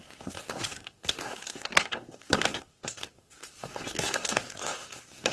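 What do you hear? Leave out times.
Paper pages of a handmade junk journal rustling and crinkling as they are handled, coming and going irregularly with short pauses.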